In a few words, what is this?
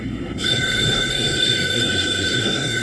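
electric screwdriver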